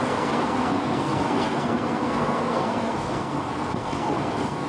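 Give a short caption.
Strong storm wind blowing in a steady rush, with a few faint scattered ticks and rattles.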